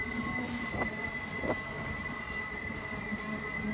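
Union Pacific freight train's empty double-stack well cars rolling past on steel rails, with a steady high-pitched wheel squeal over the rumble of the wheels. Two sharp knocks sound, about a second in and again a moment later.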